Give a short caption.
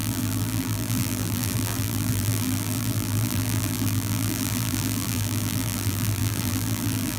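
Lamb mince lule kebabs sizzling steadily on skewers over a grill on full blast, over a steady low rumble.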